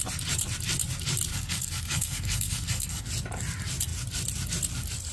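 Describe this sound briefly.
Stone grinding slab and hand-held stone roller (shil-nora) crushing soaked parboiled rice.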